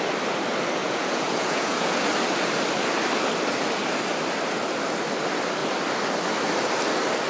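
Ocean surf washing up onto the beach at the water's edge, a steady rush of noise.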